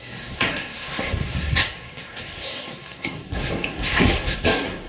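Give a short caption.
Irregular knocks and clicks of an elevator's doors and cabin button panel being worked, mixed with people's voices.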